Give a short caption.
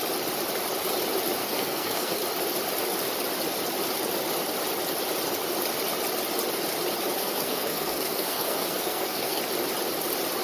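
Steady heavy rain, an even unbroken hiss.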